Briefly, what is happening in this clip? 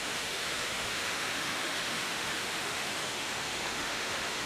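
Steady rushing of a waterfall, water cascading over rock ledges as an even, unbroken hiss.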